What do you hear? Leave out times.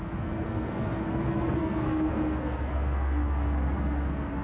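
A motor vehicle passing by.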